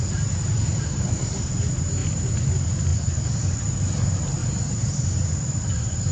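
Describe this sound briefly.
Insects calling: one steady, unbroken high-pitched drone over a low steady rumble, with a few sharp clicks.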